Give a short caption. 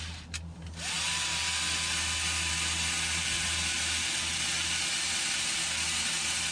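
Cordless screwdriver driving a screw into the top of a small metal gas canister.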